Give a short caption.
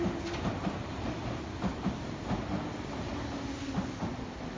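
Meitetsu 1200+1000 series electric train pulling into a platform and slowing: wheels clacking over rail joints amid a rumble, with a low whine that falls gently in pitch as it slows.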